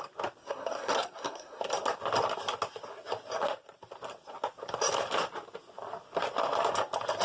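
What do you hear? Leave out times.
Paper and craft materials being handled: a string of sharp taps and clicks.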